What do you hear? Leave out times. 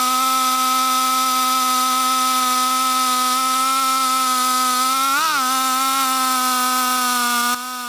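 Stihl MS 880 chainsaw, a big single-cylinder two-stroke, running at full throttle in a long milling rip through a red oak log: a faint, steady high buzz.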